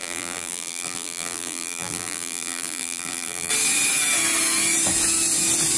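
Handheld rotary tool running steadily with a thin whine as its bit carves the dead wood of a bonsai trunk; its pitch steps up slightly about two-thirds of the way through.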